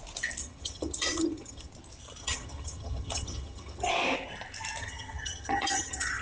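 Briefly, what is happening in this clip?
Two steel flat spatulas scraping and clicking against a flat tawa griddle as they lift and fold the omelette edges over the bread slices. The clicks come irregularly.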